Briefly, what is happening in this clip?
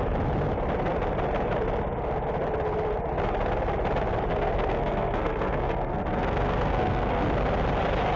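Go-kart running at speed around a tight track. The motor noise is loud and close, with a pitch that rises and falls a little through the corners.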